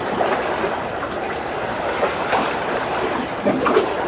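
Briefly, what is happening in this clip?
Small waves lapping and trickling at the water's edge.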